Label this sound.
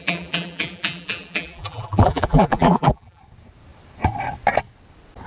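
hand tool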